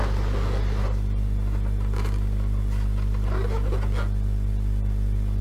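Steady low hum with a stack of even tones, and a few faint rustles now and then.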